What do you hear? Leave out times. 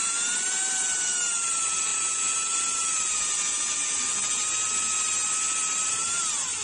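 Electric drill spinning a cigarette pipe clamped in its chuck while the pipe is polished with used velcro sandpaper and green polishing compound.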